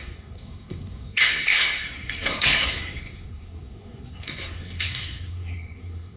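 A few quiet, short metallic scrapes and clicks, four or five separate strokes, as a caster is fitted to the steel engine storage cart by hand.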